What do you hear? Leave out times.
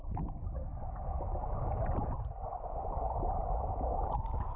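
Muffled underwater rush and churn of pool water as a swimmer flutter-kicks with swim fins, heard through a submerged camera.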